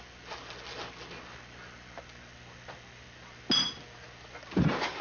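A glass bottle clinks once with a short high ring, followed about a second later by a louder, deep thump.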